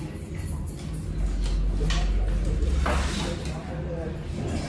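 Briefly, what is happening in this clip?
Dry steel wool rubbing over window glass and frame in short scrubbing strokes, over a low steady hum.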